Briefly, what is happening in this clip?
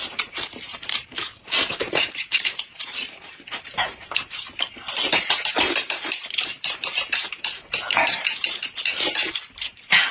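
Close-up eating sounds: chewing, with chopsticks and a spoon clicking and scraping against plates and a plastic yogurt cup in a rapid, irregular patter.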